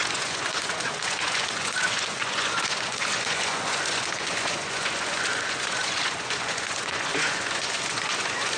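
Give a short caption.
A fully involved wood-frame house fire crackling and popping: a steady rushing noise dotted with sharp snaps.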